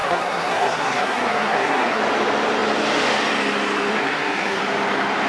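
Road traffic on the roadway beside the walkway: steady tyre and engine noise, with a city bus driving past.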